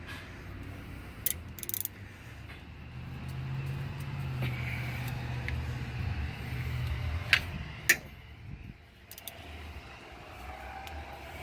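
A few sharp metallic clicks from a ratchet and 14 mm socket working the lower brake caliper bolt loose, over a low rumble that swells in the middle.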